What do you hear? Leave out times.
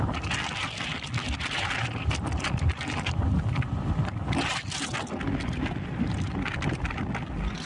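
Road noise from a vehicle under way: a steady low rumble of engine and tyres, with wind buffeting the microphone.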